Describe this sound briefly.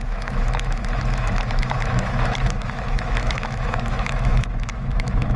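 Car driving on a wet street in rain: a steady low rumble of engine and tyres on wet road, with a dense run of sharp little ticks from raindrops striking close to the microphone.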